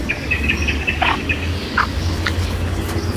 Av. Salgueiro Maia, Melgaço, Portugal - ATLAS I Melgaço - Charca
Charca da Escola Secundária de Melgaço
sound workshop